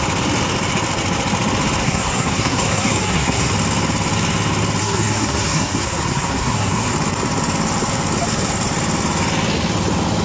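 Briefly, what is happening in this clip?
Karakat, a homemade all-terrain vehicle on big low-pressure tyres, with its engine running steadily at an even pace while it drives along a dirt track, heard from the driver's seat.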